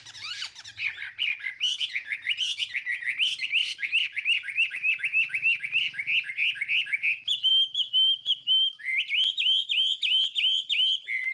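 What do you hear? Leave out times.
Chinese hwamei (Garrulax canorus, a laughingthrush) singing loudly.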